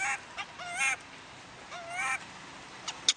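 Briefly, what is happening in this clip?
Baby macaque crying over and over.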